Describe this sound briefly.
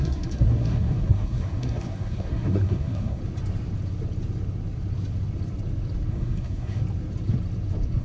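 Boat under way.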